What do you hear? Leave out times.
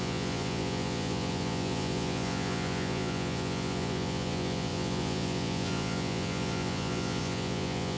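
Plywood veneer peeling machine running with a loud, constant mechanical drone and steady hum that does not change.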